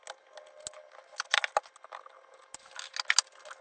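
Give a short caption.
Scattered light clicks, taps and scrapes of hands and a screwdriver working on the open metal chassis and case of a Kenwood TS-2000 transceiver, with no steady sound between them.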